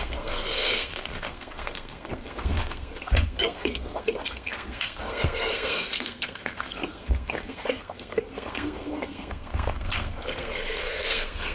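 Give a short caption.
Close-miked eating sounds: chewing and mouth noises while fingers mix and scoop bhuna khichuri on a plate, with many small clicks and clinks against the dish.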